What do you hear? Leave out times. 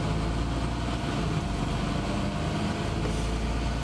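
Inside a LiAZ-5292.65 city bus.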